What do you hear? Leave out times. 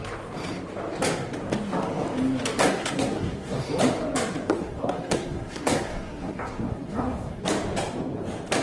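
Wooden chess pieces set down on a board and chess clock buttons pressed in quick blitz play: a fast, irregular run of sharp knocks and clicks.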